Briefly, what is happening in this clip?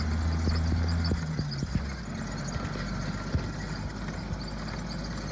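Joyner side-by-side UTV engine running while driving.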